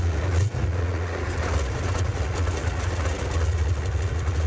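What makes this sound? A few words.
tank engine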